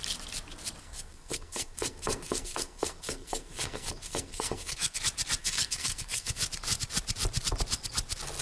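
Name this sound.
brush scrubbing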